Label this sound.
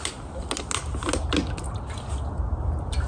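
rustling and handling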